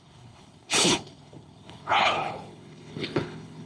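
A man blowing his nose into a paper napkin: one short, sharp blast about a second in, then a second, longer blow about two seconds in.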